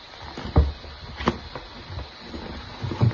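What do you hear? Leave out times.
A cat moving about on stacked leather bags: scattered soft knocks and scuffs.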